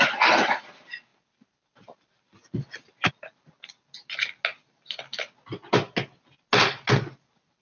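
Trading cards and the table being handled: a brief rustle, then a scatter of light taps and clicks, with two louder knocks near the end.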